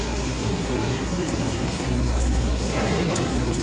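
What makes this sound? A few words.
traffic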